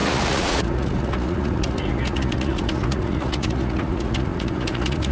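Loud rushing hiss of wind and rain outdoors, cut off abruptly about half a second in. Then comes the steady low road rumble of a car driving, with scattered sharp ticks of raindrops striking the car.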